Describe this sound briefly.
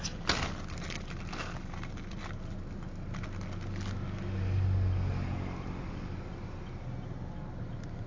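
Road traffic.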